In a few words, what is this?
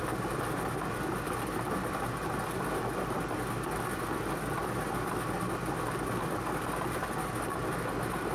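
bingo machine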